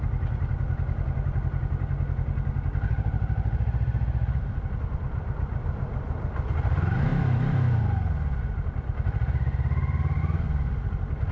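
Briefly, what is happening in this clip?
1982 Yamaha XS400 Maxim's parallel-twin engine running on the road.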